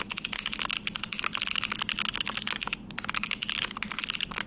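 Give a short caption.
Fast, continuous typing on a Vega mechanical keyboard with stock Kailh Speed Pink linear switches, an aluminium plate, full foam and GMK keycaps.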